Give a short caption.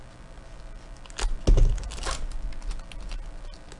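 A trading-card pack wrapper being slit and torn open with a box cutter.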